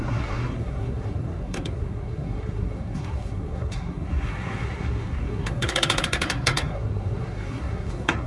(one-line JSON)
{"title": "Almada, Portugal - Singing Metal bridge", "date": "2015-06-28 19:39:00", "description": "Metal bridge noises, scrapping, tension of metal from the water and nearby platform movements. Recorded in MS stereo with a Shure VP88 into a Tascam dr-70d.", "latitude": "38.69", "longitude": "-9.15", "altitude": "1", "timezone": "Europe/Lisbon"}